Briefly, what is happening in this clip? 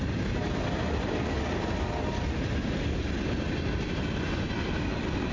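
Kansas City Southern freight locomotive's horn sounding two long blasts.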